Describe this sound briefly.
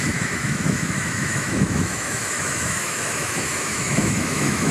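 Austerity saddle tank steam locomotive getting under way: open cylinder drain cocks hiss loudly over uneven exhaust beats.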